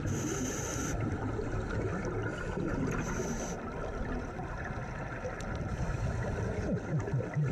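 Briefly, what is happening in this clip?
Underwater sound through a camera housing: a low muffled rumble of water.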